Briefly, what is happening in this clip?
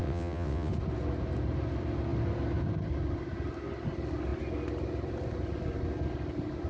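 Steady low rumble and hum of a standing Amtrak train's diesel locomotives idling: a P42DC, a Dash 8 and ALC-42 Chargers, with a held engine tone.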